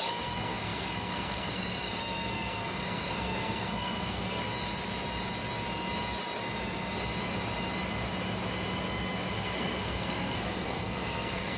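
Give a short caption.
Loud, steady machinery drone with a thin, slightly wavering whine over it, the running noise of a ship's engine room and workshop.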